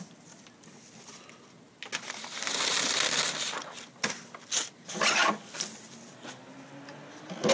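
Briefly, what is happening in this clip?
Sheets of paper sliding and rustling across a work table as they are fed under a mesh roller, with scattered knocks and taps from handling them: two longer rustles and about six sharp taps.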